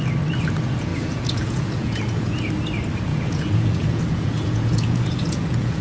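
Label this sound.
wind chime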